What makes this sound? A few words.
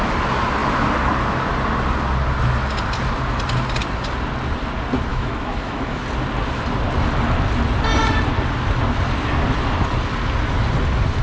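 traffic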